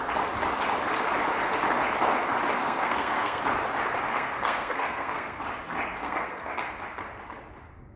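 An audience applauding. It starts abruptly, fades over the last few seconds and then cuts off.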